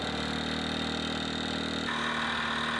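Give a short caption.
Mamod Minor 1 disc-crank toy steam engine running fast and steadily under full steam, a continuous mechanical running noise.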